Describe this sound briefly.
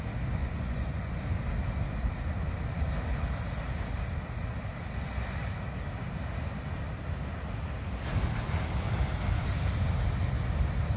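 Ocean surf breaking on a rocky shore: a steady, low, noisy rumble mixed with wind buffeting the microphone.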